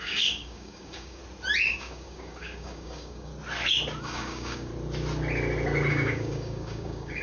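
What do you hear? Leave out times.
A bird chirping.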